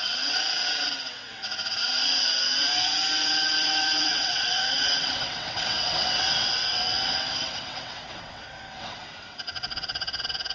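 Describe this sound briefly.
Motorcycle engine revving up and falling back again and again as it rides, with a steady high-pitched whine over it in long stretches.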